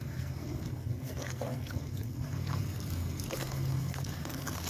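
Hands squishing and crumbling chunks of red dirt in a tub of wet red dirt paste, with scattered wet squelches, slaps and crumbles, over a steady low hum.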